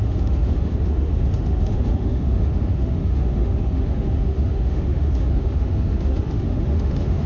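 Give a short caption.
Steady in-cabin driving noise of a 2001 Suzuki Swift with its 1.3-litre four-cylinder engine.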